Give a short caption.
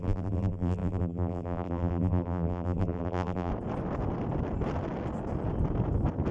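Wind rushing over the microphone from a vehicle driving along a paved mountain road, a steady rumble of road and engine noise underneath.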